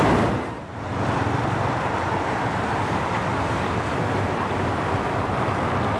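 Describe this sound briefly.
City street ambience of road traffic.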